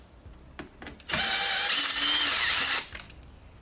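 Cordless drill-driver backing a screw out of a door jamb's metal latch strike plate: one run of about a second and a half starting just over a second in, the motor pitch stepping up partway through.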